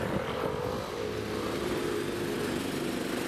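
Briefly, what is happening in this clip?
Motor traffic.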